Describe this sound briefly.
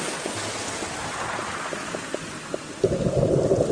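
Scuba diver breathing through a regulator underwater.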